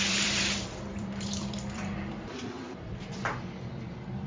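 Water gushing from a chrome bath-shower mixer tap, cut off about a second in. A quieter low steady hum follows, with a single sharp click near the end.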